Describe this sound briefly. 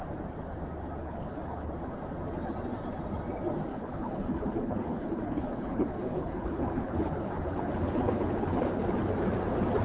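A GWR 'Castle' High Speed Train moving past: its Mk3 coaches rolling by on the rails, with the low engine drone of the train's Class 43 power car.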